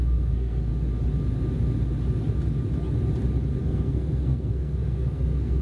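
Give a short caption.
Steady low rumble of cabin noise inside an Embraer 190 airliner on its descent, from its CF34 turbofan engines and the airflow over the fuselage, with a thin steady high tone above it.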